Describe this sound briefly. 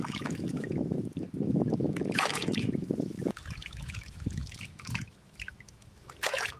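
Raw chicken liver and gizzard pieces being washed by hand in metal basins of water. Irregular sloshing, splashing and trickling as the meat is stirred and squeezed and pieces are dropped into clean water.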